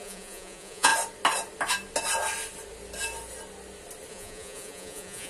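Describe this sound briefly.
Spatula knocking and scraping against a metal kadhai and cake tin as a thick sesame-seed sweet mixture is scraped out and pressed into the tin.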